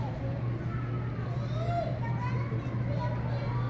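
Indistinct chatter from an audience, children's voices among it, over a steady low hum.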